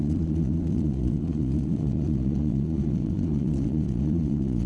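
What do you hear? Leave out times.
Boeing 737-700's CFM56 jet engines and airflow making a steady, even low rumble that holds one level throughout.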